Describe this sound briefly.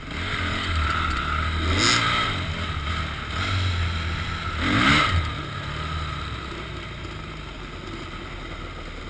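Off-road dirt bike engine running while being ridden over rough trail, revving up in bursts.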